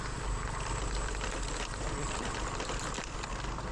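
Motorcycle engine running under way on a bumpy dirt forest trail, with a steady rushing noise and scattered sharp knocks and rattles from the bike as it goes over the bumps.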